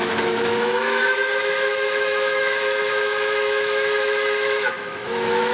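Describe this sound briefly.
Several Shay steam locomotives blowing their steam whistles at once, long overlapping blasts with a few short breaks, some sliding up in pitch as the whistle opens.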